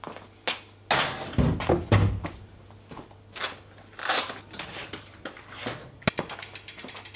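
Knocks, clanks and rustles of a road bike being handled and set into a bike work stand. Near the end there is a run of rapid, even ticking.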